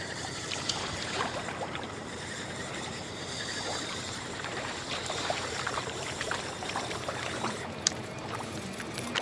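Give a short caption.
Small waves lapping and trickling against a concrete quay, with scattered faint clicks and ticks throughout.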